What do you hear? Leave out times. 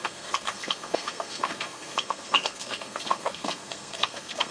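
A dog lapping milk from a bowl: a fast run of short, wet clicks from its tongue against the liquid.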